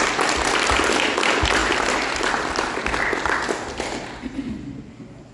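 An audience applauding, a dense patter of many hands clapping that dies away about four and a half seconds in.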